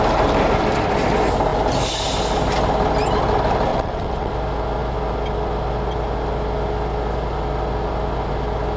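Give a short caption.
T-150K tractor's YaMZ-236 diesel running steadily at raised speed.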